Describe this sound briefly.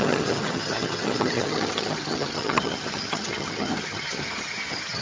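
Forest ambience: a steady patter of many small ticks, like rain on leaves, over a steady high hum.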